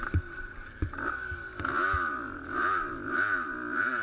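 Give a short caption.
Dirt bike engine revving up and down continuously as the rider works the throttle around a motocross track, heard from the rider's helmet, with low thumps from bumps and landings.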